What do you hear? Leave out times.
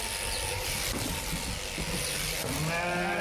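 A flock of sheep bleating, many voices overlapping and calling again and again, with a few louder bleats among them.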